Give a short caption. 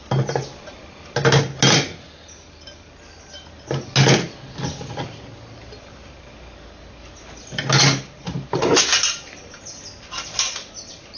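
Stainless-steel plates and grates of a flat-pack wood-burning camp stove being handled and laid on one another: irregular sharp metal clinks and clanks.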